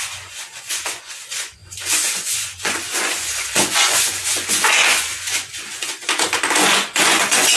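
A long latex modelling balloon rubbing and squeaking in the hands as it is twisted and coiled into a spiral shape. The noises come and go irregularly and are louder in the second half.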